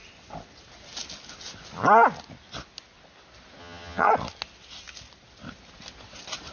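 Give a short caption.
Hunting hound yelping in short, sharp cries, about five of them spread out.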